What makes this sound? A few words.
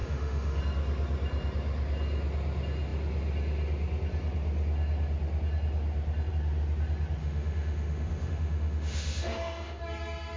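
diesel locomotive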